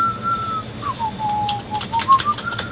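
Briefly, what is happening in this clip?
A man whistling a few bars of a tune: a clear note held high.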